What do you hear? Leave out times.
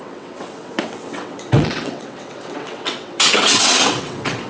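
Loaded Magliner aluminium appliance hand truck being worked up a staircase.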